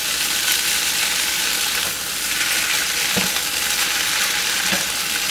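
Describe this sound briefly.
Rice vermicelli, bean sprouts and tofu sizzling in a hot nonstick wok as they are tossed with a wooden spatula and chopsticks, with a few light knocks of the utensils against the pan.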